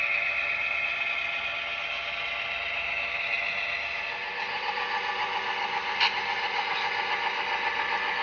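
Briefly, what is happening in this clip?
Model Great Northern F-unit diesel locomotives running with a steady diesel engine sound.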